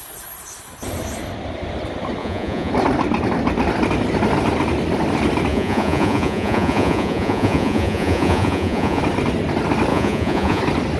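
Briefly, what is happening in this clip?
Freight train passing close by: a Medway Class 1400 locomotive and a Class 5600 go by.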